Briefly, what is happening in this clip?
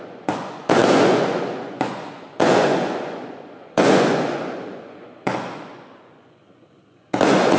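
Bright Star 2605 Frostbite 36-shot firework barrage cake firing shell after shell.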